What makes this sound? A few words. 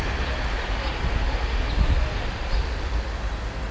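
rumble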